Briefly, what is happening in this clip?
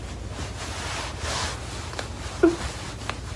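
Fabric rubbing and stretching as cotton underwear is pulled taut, over a steady low hum.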